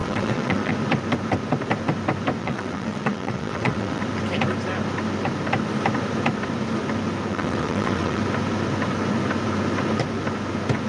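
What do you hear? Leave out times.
Semi truck's diesel engine idling, heard from inside the cab.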